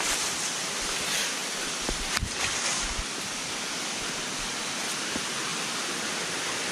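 Steady rush of falling water from a nearby waterfall or forest stream, with a couple of light knocks about two and a half seconds in.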